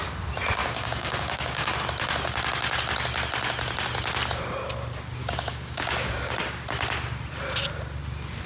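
Gel blaster firing in rapid bursts of sharp clicks, about ten shots a second: a long burst in the first half and a few shorter bursts later, over a steady low rumble.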